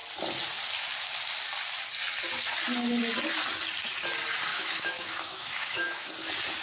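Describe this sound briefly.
Potato wedges and ridge gourd pieces sizzling in hot oil in a kadai, stirred with a metal spatula that scrapes the pan in repeated strokes.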